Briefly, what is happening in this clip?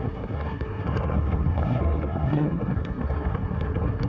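Straight-piped turbocharged Audi A4 exhaust at the tailpipe.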